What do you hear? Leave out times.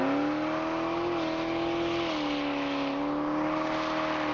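V8 muscle cars approaching and accelerating past at full throttle.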